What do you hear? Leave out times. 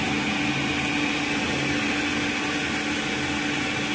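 Electric food processor running at speed, its blade chopping green chillies, onion and coriander in the bowl.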